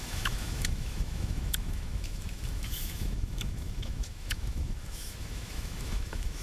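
Wind buffeting the microphone, a heavy uneven rumble throughout, with a few small clicks from eating.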